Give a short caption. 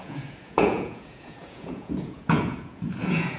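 A Lada Niva's steel wheel with a mud-terrain tyre being manhandled against a van's wheel hub: scattered clunks and scrapes.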